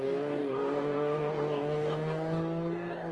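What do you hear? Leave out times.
6.7 Cummins inline-six diesel in a fourth-gen Ram accelerating hard under full throttle, heard from inside the cab, with the high whistle of its BorgWarner S369SXE turbo rising as it spools.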